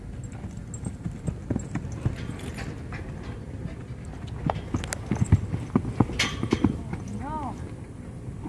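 Hoofbeats of a young horse cantering and bucking on arena sand on the lunge line, with a run of hard strikes about four and a half to six and a half seconds in.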